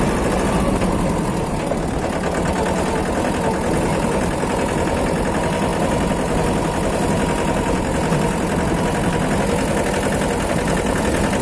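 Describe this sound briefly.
Mahindra Jivo 245 DI mini tractor's two-cylinder diesel engine running steadily while driving, heard from the driver's seat with wind on the microphone.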